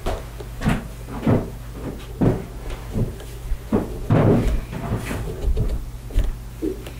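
Scattered light knocks and bumps of objects being handled, irregular and a second or so apart, the strongest about halfway through.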